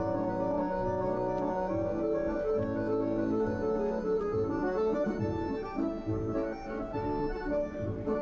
Anykščiai, Lithuania, train station
waiting for a tourists train
31 August 2014, 10:50